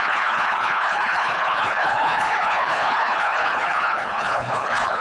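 A large audience laughing, a dense continuous wave of laughter that eases slightly near the end.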